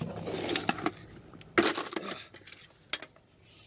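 Plastic poker chips clinking and a plastic bag rustling as they are handled, with a sharp knock a little under two seconds in and a lighter click about a second later.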